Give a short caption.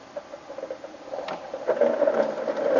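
Engine coolant pouring out of a disconnected coolant hose and splashing into a catch pan.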